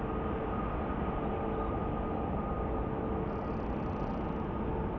Pesch, Erkelenz, Garzweiler II - sounds from the pit
Garzweiler II, lignite mining, drones from within the pit, recorded at the western boundary (as of april 2012, things change quickly here)
(tech: SD702, Audio Technica BP4025)